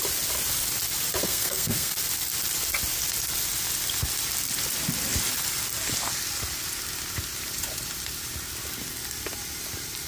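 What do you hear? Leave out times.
Diced potatoes, chives and onions sizzling in a skillet as beaten eggs are poured in, with scattered clicks from a fork scraping the bowl.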